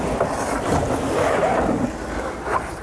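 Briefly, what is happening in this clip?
Molded fibreboard headliner panel scraping and rubbing against the minivan's interior as it is slid in through the rear hatch.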